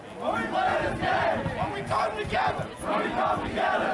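A football team huddled together chanting in unison: a string of rhythmic group shouts, about two a second.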